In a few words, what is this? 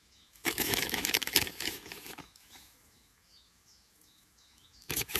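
plastic bag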